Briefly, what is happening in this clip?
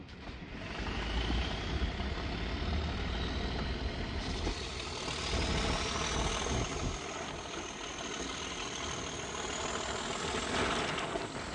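Class 37 diesel locomotive's English Electric V12 engine working hard as it hauls the train.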